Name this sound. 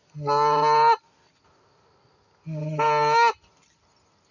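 goose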